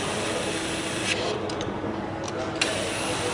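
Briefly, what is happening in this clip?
Powered nutrunner running down the bolts that fasten a flywheel to the crankshaft, a steady mechanical whirr.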